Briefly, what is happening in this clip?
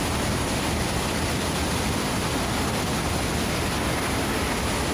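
Water gushing through an open dam gate and churning into white water against the concrete piers below.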